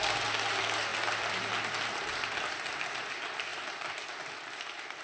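Audience applauding, a dense patter of many hands clapping that steadily fades away.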